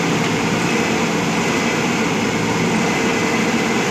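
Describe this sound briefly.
JCB 3DX backhoe loader's diesel engine running steadily under working load as the rear backhoe arm digs.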